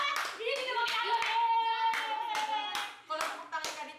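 A few people clapping their hands: sharp, irregular claps, about three or four a second, going on throughout.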